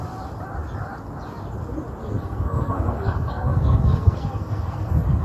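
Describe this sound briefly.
Chickens clucking in a pen.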